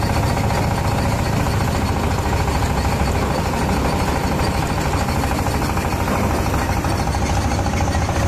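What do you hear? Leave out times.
Power rice thresher running steadily under load as rice sheaves are fed in: a loud, rapid, unbroken mechanical clatter.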